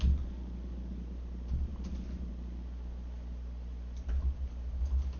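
Computer keyboard typing: a few scattered keystrokes in the first half, a pause, then a quick run of keystrokes over the last second and a half.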